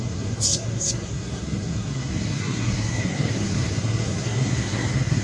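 Steady low rumble of road traffic, with two short high-pitched squeaks about a second in and a thin, steady whine through the second half.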